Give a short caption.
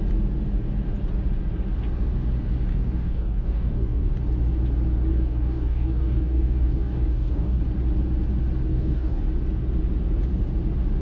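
Car travelling along a road: steady engine and road rumble.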